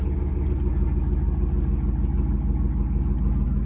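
Chevrolet Silverado's engine idling steadily with a loud, deep exhaust note, heard from inside the cab.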